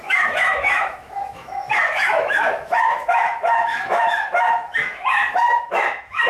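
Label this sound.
dog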